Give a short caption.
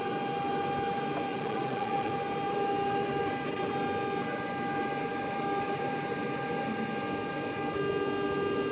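CNC router spindle running with a steady high whine while a fine engraving bit mills isolation traces into a copper-clad circuit board. Under it, a lower hum from the feed motors shifts in pitch and drops in and out as the head moves.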